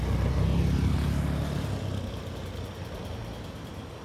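Motorcycle engine running at low speed. Its low hum swells about a second in, then fades steadily.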